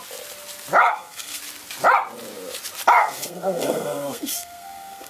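Dog barking, four short sharp barks about a second apart, followed by a longer whining grumble a little after two and a half seconds in.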